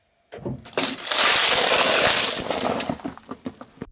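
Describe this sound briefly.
A car tyre slowly crushing objects under its weight, a series of cracking, crunching and breaking sounds. Several loud bursts of crackling break-up stand out.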